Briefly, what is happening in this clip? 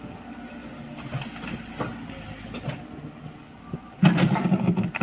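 Komatsu PC78US mini excavator's diesel engine running steadily as the machine digs. Scattered sharp knocks and cracks come from the bucket working through soil and bamboo.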